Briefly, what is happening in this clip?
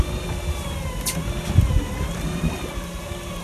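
Electric fishing reel winding in a hooked fish.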